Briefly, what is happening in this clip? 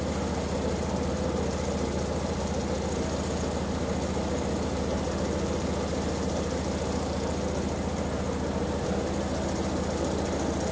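Engine of a portable bandsaw sawmill running steadily, not cutting, while the log is rolled on the bed.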